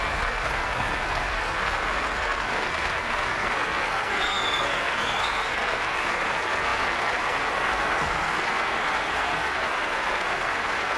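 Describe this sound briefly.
A large concert-hall audience applauding enthusiastically, a steady, dense clapping that carries on without a break.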